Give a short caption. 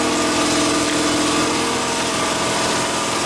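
Water and degreaser in a homemade hot tank churning and bubbling hard as compressed air is driven through it, with a small motor running steadily and a hum of several tones.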